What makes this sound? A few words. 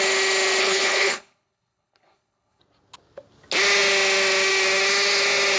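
hammer drill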